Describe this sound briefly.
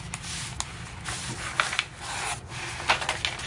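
Paper pages and cardstock tags of a handmade junk journal rustling and sliding as hands turn and handle them, coming and going in short bursts with a few sharp taps.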